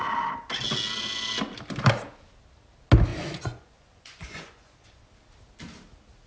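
Thermomix food processor just stopped after blending batter, giving a short mechanical whir in two parts about a second and a half long. Then come several knocks and clatters of the lid and bowl being handled, the loudest about two and a half seconds in.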